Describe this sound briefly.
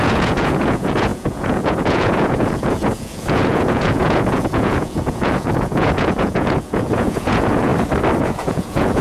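Heavy wind buffeting the microphone at the open window of a fast-running passenger train coach, over the coach's running noise on the rails. An oncoming train passes on the adjacent track.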